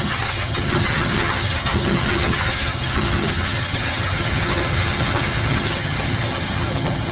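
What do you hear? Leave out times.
Vegetables in sauce sizzling in a nonstick frying pan while a wooden spatula stirs and scrapes them.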